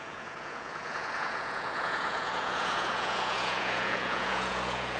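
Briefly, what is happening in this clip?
Model T Fords' four-cylinder engines running as the cars drive towards and past, growing louder as one nears.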